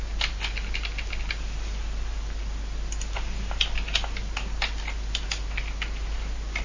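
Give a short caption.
Computer keyboard typing: quiet, irregular keystrokes in short runs with brief pauses between them.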